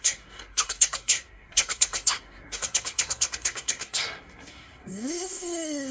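Quick runs of short clicks, a 'chuc, chuc, chuc' sound of bees at work, in little bursts of about five. About five seconds in, a woman's voice starts a buzzing 'zzz' like a flying bee, its pitch wavering up and down.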